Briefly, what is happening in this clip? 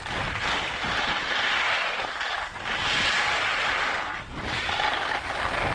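Skis scraping and chattering over icy, thin snow through a series of turns.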